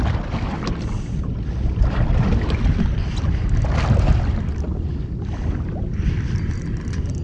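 Wind buffeting the microphone and water moving around a small boat at sea, a steady low rumble with a few light knocks.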